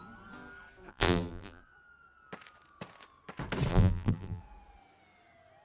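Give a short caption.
Police sirens wailing in the background.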